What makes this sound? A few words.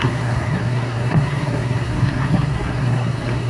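boiling pot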